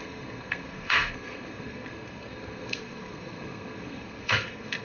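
A few sharp clicks from a bench crystal press fitting a new crystal into a watch case: a loud click about half a second in, another near the end, and a couple of fainter ticks between and after.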